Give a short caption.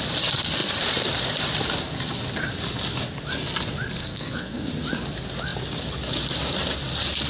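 A cow grazing in dense undergrowth: crackly tearing and rustling of grass and palm fronds as it bites and pulls at the leaves, in bursts with quieter spells between.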